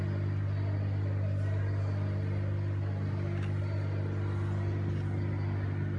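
Steady low mechanical hum of a running machine, even and unchanging, with a stack of overtones above its low tone and a few faint clicks.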